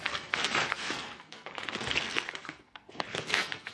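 Paper packaging and a cardboard shoe box being handled: rustling and crinkling in crackly bursts, dropping to a lull just before three seconds in and then resuming.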